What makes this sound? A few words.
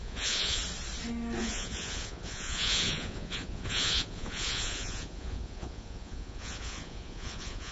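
paper towel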